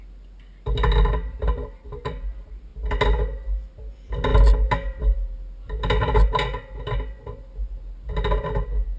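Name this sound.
pliers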